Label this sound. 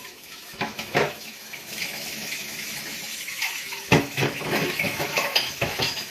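water tap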